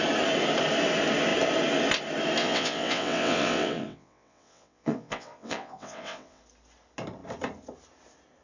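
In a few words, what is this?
blowtorch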